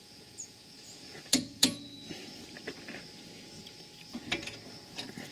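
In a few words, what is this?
torque wrench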